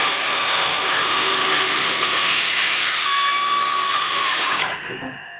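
DeWalt DCS391B 20-volt cordless circular saw running steadily as it cuts through a rough-sawn board. About four and a half seconds in, the trigger is released and the blade winds down. A loud knock comes near the end.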